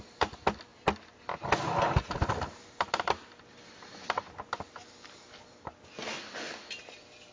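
Thin sheet-metal mock-up adapter plate clinking and scraping against the rear of a VR6 engine as it is held up and shifted into place: a quick string of sharp clicks over the first few seconds, a longer scrape about two seconds in, and another scrape around six seconds in.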